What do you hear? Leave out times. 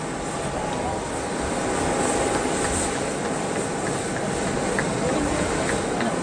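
Steady whine and hum of a parked jet airliner's turbine, with indistinct voices of people close by.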